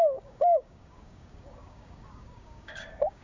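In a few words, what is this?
dove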